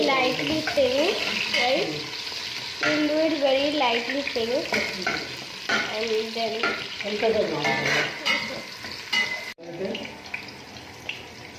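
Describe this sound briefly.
Chopped onion frying in hot oil in a stainless steel pot: a steady sizzle throughout.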